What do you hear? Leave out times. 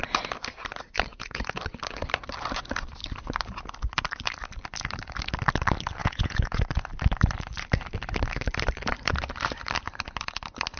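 Fast, close-miked ASMR hand movements and mouth sounds: dense, irregular crackling and crunchy clicks with no pauses.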